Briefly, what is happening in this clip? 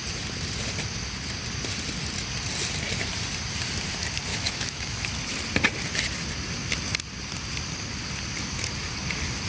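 Dry leaf litter rustling and crackling as it is turned over by hand to uncover mushrooms.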